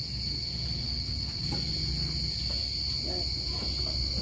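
Crickets trilling in a steady, high-pitched chorus, over a low steady hum, with faint voices and a light click of tableware.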